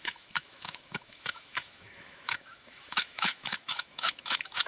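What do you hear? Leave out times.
A knife cutting through the crisp skin of a whole grilled chicken.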